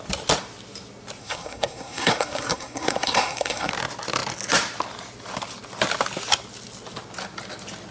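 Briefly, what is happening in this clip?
Cardboard Funko Pop box being opened by hand: tearing and crinkling of the packaging, with scattered sharp clicks and knocks.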